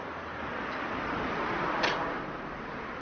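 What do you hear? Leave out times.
Road traffic, with cars passing, as a continuous outdoor roar with a heavy low rumble underneath and a few short knocks.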